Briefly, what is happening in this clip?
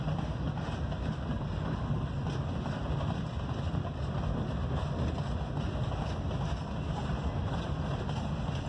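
Empty freight hopper cars of a sand and stone train rolling past, a steady noise of wheels running on the rails.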